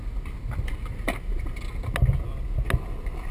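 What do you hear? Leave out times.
Skateboard rolling on concrete.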